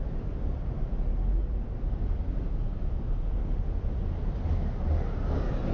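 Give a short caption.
Wind buffeting a GoPro's microphone while riding a bicycle down a city street: a steady low rumble.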